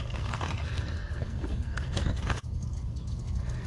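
Handling noise from a phone being set down at ground level: faint scrapes and small knocks against the microphone, which quieten about two-thirds of the way in as it settles.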